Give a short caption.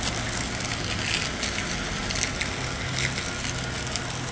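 A long-handled brush scrubbing through thick wash foam on a motorcycle, a wet, crackly squishing of suds with scattered small clicks, over a steady low hum.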